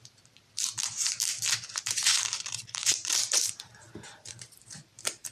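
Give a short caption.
Scissors cutting through foil Magic: The Gathering booster-pack wrappers, the foil crinkling as the packs are handled, in repeated bursts of crackling with short pauses between.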